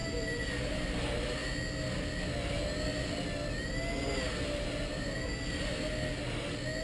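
Blade Nano CP micro collective-pitch RC helicopter in flight, its motor and rotor giving a steady high whine. The pitch dips and rises a little in the middle as the heli manoeuvres.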